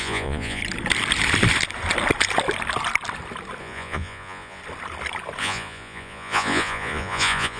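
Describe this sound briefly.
Whitewater rapids rushing and splashing over a kayak's deck and the camera mounted on it, with many sharp splashes and the loudness surging and falling as waves break over the boat.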